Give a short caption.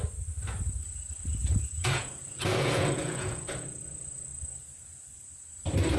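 Galvanized steel trash can and its metal lid being handled and moved: a run of knocks and scrapes.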